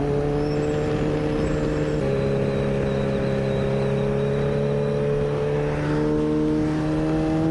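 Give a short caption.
Suzuki Hayabusa sportbike's inline-four engine under way, the rider working it up through the gears. The engine note climbs slowly.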